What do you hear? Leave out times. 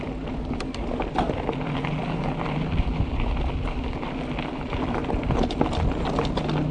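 Riding noise from a mountain bike on a trail: continuous rumble of tyres and wind on the microphone with a steady low hum.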